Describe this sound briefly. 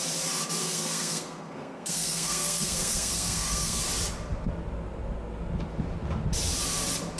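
Airless paint sprayer with a 310 fine-finish tip at about 1400 PSI spraying primer: the gun hisses in repeated short bursts, cut off in brief gaps each time the trigger is released, over a steady low hum.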